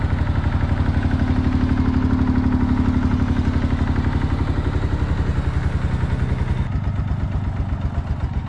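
Massey Ferguson 20C turf tractor engine running with a steady, even firing beat, newly revived after years of sitting. About six and a half seconds in it is heard from farther off, thinner and quieter.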